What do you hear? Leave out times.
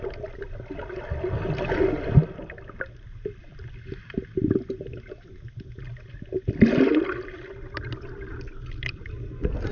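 Water sloshing and gurgling around a swimmer's submerged action camera, muffled as if heard from underwater, with uneven surges and sharp splashes.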